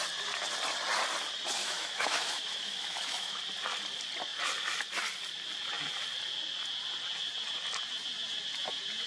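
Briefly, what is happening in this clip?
A steady, high-pitched drone of insects.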